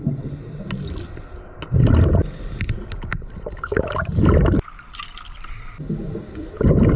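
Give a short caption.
Scuba diver breathing through a regulator underwater: a hissing inhale.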